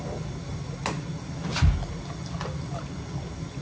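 A few short knocks and clicks from a person and a dog shifting about on a wooden floor: two sharp ones about one and two seconds in, the second with a dull thump and the loudest, then a fainter click, over a steady low room hum.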